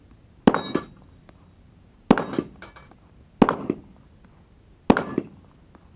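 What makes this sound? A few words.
handgun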